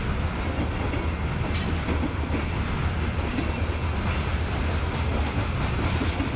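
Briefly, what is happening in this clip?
Freight train of covered hopper cars rolling past at speed: a steady heavy rumble of steel wheels on rail, with a few scattered clicks and clanks.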